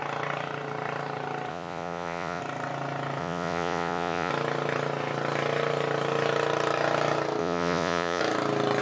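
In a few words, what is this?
boat engine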